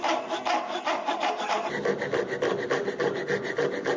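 Hand saw cutting across a round wooden dowel held in a vise, each push and pull a rasping stroke. The strokes come about two and a half a second, then get quicker and shorter about halfway through.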